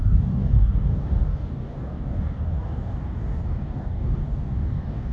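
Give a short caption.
Wind buffeting a phone's microphone: a low, uneven rumble that rises and falls in gusts.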